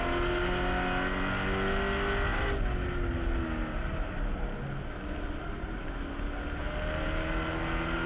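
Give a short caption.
Race truck engine heard from inside the cab at racing speed.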